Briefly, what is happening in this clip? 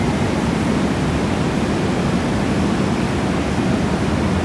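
Steady, even background rush of a large, quiet indoor shopping mall: air-handling and room noise with no distinct events.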